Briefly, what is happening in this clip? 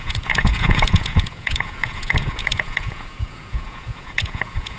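Mountain bike rattling and clattering at speed down a rough dirt trail: a constant, uneven run of sharp knocks from the frame and parts over bumps, over a low rumble of the tyres.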